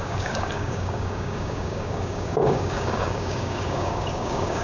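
Milk being poured into a saucepan of butter-flour roux while a wire whisk stirs it, a steady liquid pouring and stirring noise. About halfway through there is one sharp clink with a short ring.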